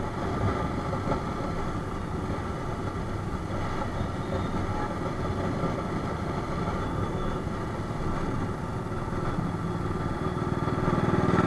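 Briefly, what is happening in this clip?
A motorcycle engine running at a steady cruise, heard from the rider's own bike.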